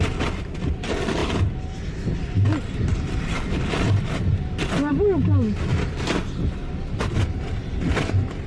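Balloons and bags rustling and bumping as they are handled inside a car, a string of short knocks and crinkles. A brief gliding voice, like an 'ooh', comes about halfway through.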